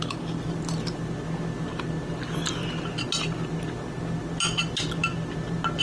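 Metal spoon clinking and scraping against a plate while food is scooped up and eaten, with a few sharp clinks, the loudest a quick cluster about four and a half seconds in, over a low steady hum.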